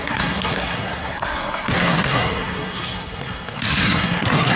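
Futsal ball being kicked and bouncing on a wooden gym floor: a few sharp thuds that echo through the large hall, the loudest near the end.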